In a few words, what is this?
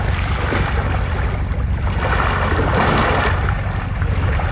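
water splashing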